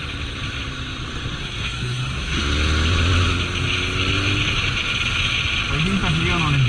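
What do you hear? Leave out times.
Kawasaki ZRX1200 inline-four engine running as the motorcycle rides along, with steady wind rush on the microphone.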